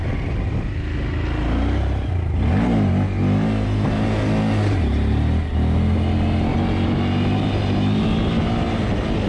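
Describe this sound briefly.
Small motorcycle engine under way, revving up and easing off repeatedly as it rides, with wind rushing over the microphone.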